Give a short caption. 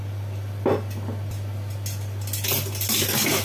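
Dishes and cutlery clinking and knocking: scattered single clinks.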